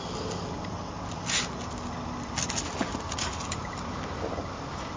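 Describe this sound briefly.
A small dog and a cat play-fighting on brick paving.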